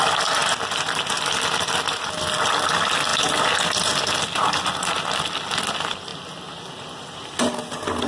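Potato vadas deep-frying in hot groundnut oil in a steel kadhai, a crackling sizzle. About six seconds in the sizzle drops off sharply, and a single sharp clink of the steel slotted spoon against the pan follows.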